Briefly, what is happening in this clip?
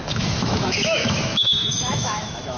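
Basketball game sounds in a large echoing sports hall: a basketball bouncing on the wooden court, short high squeaks of sneakers, and players' indistinct shouts.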